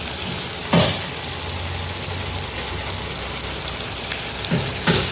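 Fish roast in coconut-milk gravy sizzling in a pan, a steady fine crackle, with a few dull thumps about a second in and again near the end.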